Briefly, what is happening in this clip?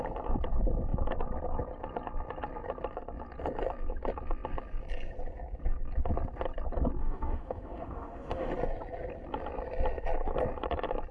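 River water heard through a submerged action camera: muffled, gurgling water noise that swells and fades.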